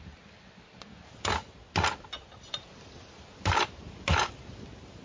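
Four sharp chopping strikes in two pairs, each pair about half a second apart, with a few faint clicks in between.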